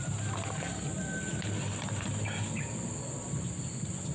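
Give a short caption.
Insects droning steadily in high, even pitch.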